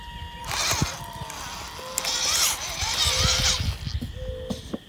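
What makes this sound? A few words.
RC car motor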